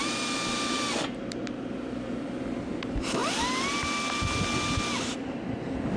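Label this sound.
air ratchet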